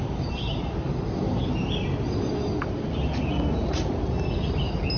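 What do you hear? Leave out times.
Birds chirping and calling over a steady low background rumble.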